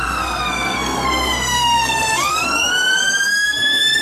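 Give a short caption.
Sirens of UK emergency vehicles on blue lights, a police van, an ambulance and a fire service van in turn. First a wail slowly rising and falling.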